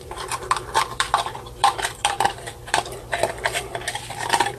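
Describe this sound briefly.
Slime being squeezed and pushed out of small plastic jars and a plastic bottle by hand: sticky squelches and crackles mixed with clicks and taps of the hard plastic containers and lids. The sounds come in bursts separated by short pauses.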